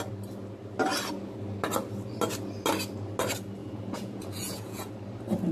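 A metal spatula scraping and clinking against a stainless steel plate in a string of short strokes, over a low steady hum.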